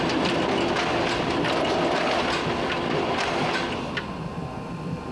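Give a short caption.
Photocopier running and feeding sheets out into its output tray.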